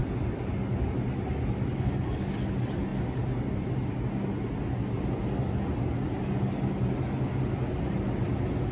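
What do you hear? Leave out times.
R142 subway train running on the track: a steady rumble with a low, even hum.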